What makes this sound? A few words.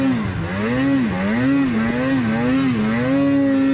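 snowmobile engine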